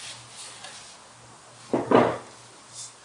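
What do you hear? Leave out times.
Walnut stool being turned over and set down on a wooden bench: a faint rustle.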